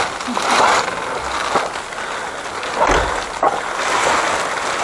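A steady faint hiss with a few brief knocks and rustles, the loudest a dull knock about three seconds in.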